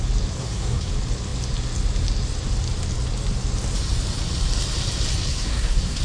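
Pieces of sheepshead fish and an egg omelet sizzling and crackling as they fry in butter in skillets, a little louder in the second half, over a steady low hum.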